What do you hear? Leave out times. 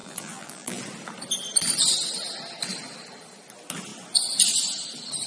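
Basketball game play in an indoor gym.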